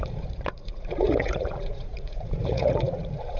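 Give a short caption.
Sea water sloshing and splashing around a GoPro camera carried by a swimmer, in repeated surges.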